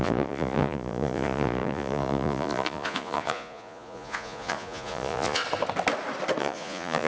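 Skateboard wheels rolling on asphalt, then sharp clacks and scraping as a skateboard grinds along the edge of a concrete ledge and pops off it.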